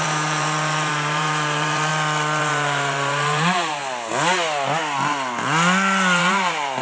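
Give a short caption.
Two-stroke chainsaw carving into a wood log, its engine revving up and down over and over as the throttle is worked.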